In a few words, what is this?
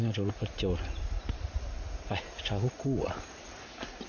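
insect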